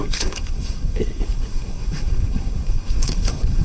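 A bass lifted by hand from the water at the boat's side: a few short sharp sounds around a second in, at about two seconds and near the end, over a steady low rumble, with a brief voice at the start.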